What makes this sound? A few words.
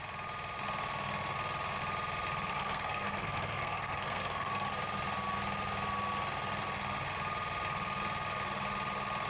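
film projector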